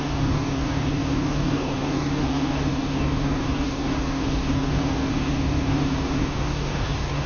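Desktop FDM 3D printer running: a steady whir of its cooling fans with the stepper motors humming underneath, the hum shifting slightly near the end.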